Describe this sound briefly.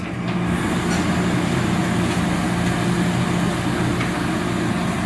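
Ride noise of a SEPTA subway-surface trolley, a Kawasaki light rail car, heard from inside the car in the tunnel: a steady rumble of wheels and running gear.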